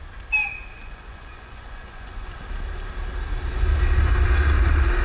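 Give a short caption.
VL10 two-section electric locomotive approaching and passing close by.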